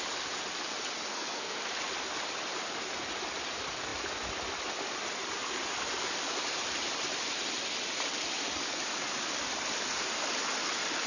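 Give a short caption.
Shallow mountain creek rushing steadily over granite slabs in a small cascade, a continuous even wash of water noise.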